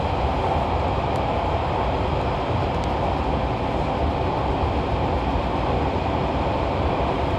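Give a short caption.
Fukuoka City Subway 1000-series train running through a tunnel, heard from inside the car: a steady rumble of wheels on rail and running gear.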